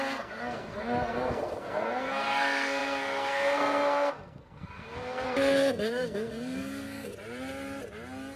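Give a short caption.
Snowmobile engine revving up and down again and again as the sled ploughs through deep powder snow.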